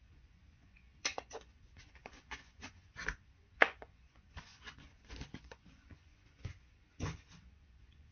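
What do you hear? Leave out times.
Cardboard box and packaging handled by hand while unpacking: scattered rustles, scrapes and taps of cardboard and paper, with light knocks of glassware being lifted out and set down.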